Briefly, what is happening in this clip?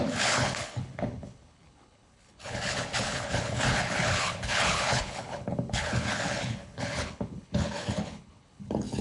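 Hands rolling and pressing small pieces of soft dough on a floured wooden pastry board, a soft rubbing and scraping.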